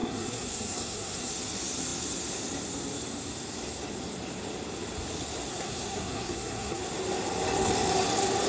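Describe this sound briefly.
Keihan 6000-series electric train pulling out of the station.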